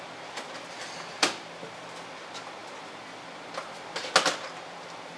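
A few sharp clicks and knocks from handling hard plastic and metal parts, the loudest about a second in and a close pair near the end, over a steady low hum.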